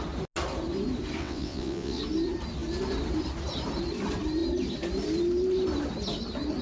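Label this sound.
pigeon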